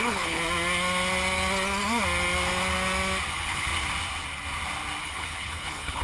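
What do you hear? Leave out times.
KTM 105 two-stroke dirt bike engine revving hard and shifting through the gears, its pitch climbing and dropping again and again as the throttle opens and closes. A steady rush of wind noise runs under it.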